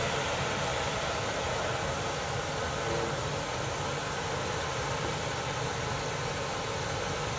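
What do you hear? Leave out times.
Rebuilt West Country class steam locomotive 34027 'Taw Valley' hissing steadily as steam escapes from its open cylinder drain cocks while it starts a heavy ten-coach train.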